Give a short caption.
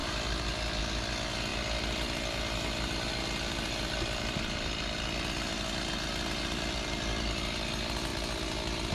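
Gasoline chainsaw running and cutting into wood, its engine pitch rising and falling as it is revved and loaded in the cut.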